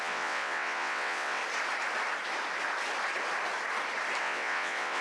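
A large seated crowd applauding steadily.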